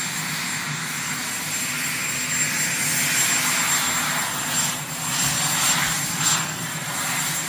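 Helicopter turbine engines running at idle on the ground: a steady low hum with a hiss above it. A few brief rushes of noise come between about five and seven seconds in.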